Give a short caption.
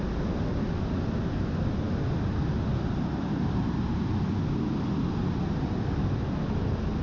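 Waterfall pouring down in a loud, steady rush of falling water.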